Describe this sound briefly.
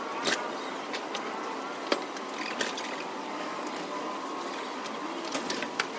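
Racing pigeons moving about and calling in their loft, with scattered taps and clicks over a steady hiss.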